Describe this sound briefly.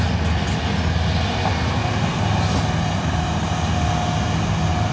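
Kobelco SK220 excavator's diesel engine running steadily under load as it digs, with a steady whine over the engine drone.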